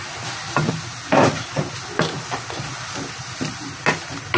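Wooden spatula knocking and scraping against a wok while stirring chicken and tofu: a handful of sharp, separate knocks, the loudest about one and a half seconds in, and two close together near the end.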